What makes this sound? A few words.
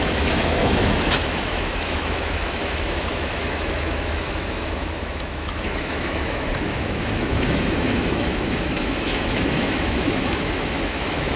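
surf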